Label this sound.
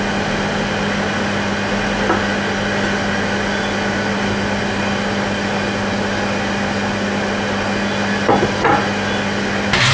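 hand saw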